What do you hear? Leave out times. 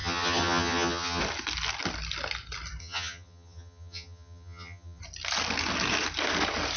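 Crumpled newspaper packing rustling and crinkling as plants are handled in a cardboard box.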